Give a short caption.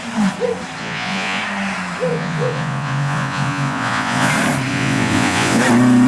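Opel Astra GSi rally car's engine revving hard, its pitch climbing and dropping again and again through gear changes and lifts for the bends.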